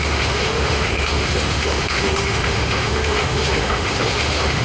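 Kitchen tap running in a thin steady stream into a stainless steel sink, with a metal spoon now and then ticking lightly against a ceramic bowl as spices soaking in water are stirred.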